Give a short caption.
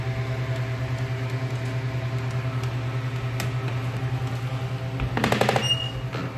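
Steady low electrical hum of a running appliance motor.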